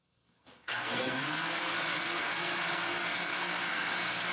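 Countertop electric blender switched on about a second in, then running steadily at one speed as it mixes a batter of eggs, water, oil, cornstarch and freshly added wheat flour.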